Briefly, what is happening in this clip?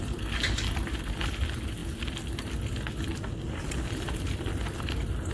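Tyres rolling slowly over a sandy gravel dirt road, crunching with scattered small pops of grit under a steady low rumble.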